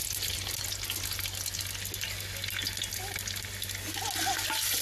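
Sliced onions sizzling and crackling in hot oil in a clay handi, stirred with a wooden spatula.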